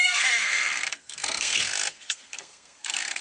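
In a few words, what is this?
door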